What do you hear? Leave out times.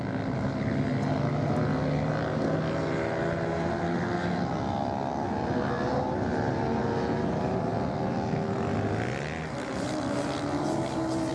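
Several off-road motorcycle engines racing on sand, their pitch rising and falling as the bikes accelerate and ease off.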